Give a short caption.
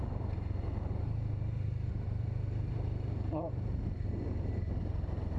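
Suzuki GS500E's air-cooled parallel-twin engine running steadily while the motorcycle cruises at low road speed, with wind noise over it.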